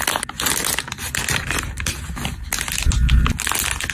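Clear plastic packaging crinkling as hands handle and fold it, a dense run of irregular crackles.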